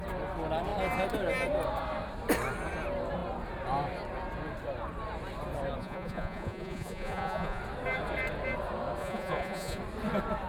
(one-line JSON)
{"title": "National Chiang Kai-shek Memorial Hall - Protest event", "date": "2013-10-10 14:06:00", "description": "Protesters gathered in front of the ladder, Collective shouting and singing, Binaural recordings, Sony PCM D50 + Soundman OKM II", "latitude": "25.04", "longitude": "121.52", "altitude": "11", "timezone": "Asia/Taipei"}